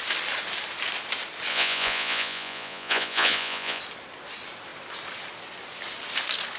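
Leaves rustling and twigs cracking as a tree branch is gripped and pulled down by hand, with a few sharp cracks about halfway through, the loudest a single snap.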